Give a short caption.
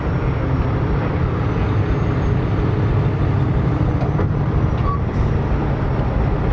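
Heavy tow truck's diesel engine running steadily at a constant speed.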